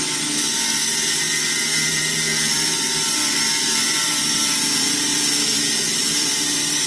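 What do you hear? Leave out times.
Electric angle grinder cutting through steel, a loud steady grinding whine.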